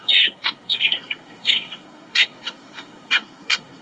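A bird chirping: about a dozen short, faint calls, irregularly spaced.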